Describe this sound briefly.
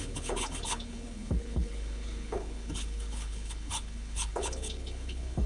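Black felt-tip marker scratching on paper in short, irregular strokes as it shades in a dark patch of a drawing.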